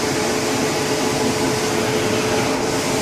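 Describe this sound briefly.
Carpet steam-cleaning (hot water extraction) machine running, its vacuum sucking through the hose and floor wand as the wand is worked over the carpet: a steady rushing hiss with a steady hum under it.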